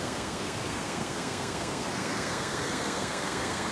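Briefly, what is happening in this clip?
Crazy Creek waterfall in heavy, muddy flow, pouring into a rocky gorge: a steady rush of falling water.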